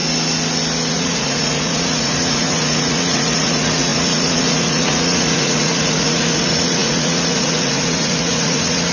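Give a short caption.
Electric pressure washer running steadily, its motor and pump humming under the hiss of a 0-degree water jet blasting caked mud off a concrete floor.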